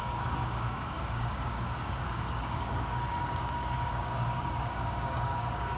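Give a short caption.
HO scale model freight train running, empty hopper cars rolling along the track with a steady rumble and low hum, and a steady high whine.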